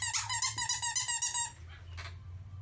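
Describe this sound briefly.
Squeaker in a plush dog toy squeezed rapidly by hand, giving two runs of quick, high squeaks of one steady pitch.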